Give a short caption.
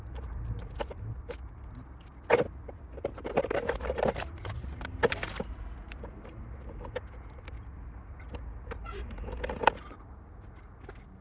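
Irregular clicks, taps and rustles of hands handling small plastic parts and a model body on a bench.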